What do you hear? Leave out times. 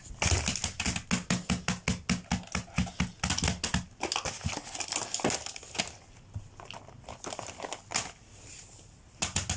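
Silicone pop-it fidget toy.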